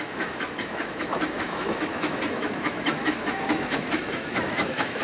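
Talyllyn Railway No. 4, a small narrow-gauge Kerr Stuart saddle-tank steam locomotive, running in slowly and getting closer. There is a steady steam hiss with a quick, even ticking beat of about four to five a second.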